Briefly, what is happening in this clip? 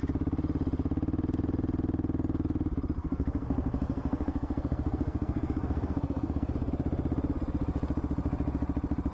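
Bajaj Pulsar NS200's single-cylinder engine running steadily at low speed as the motorcycle rides over a rough gravel track.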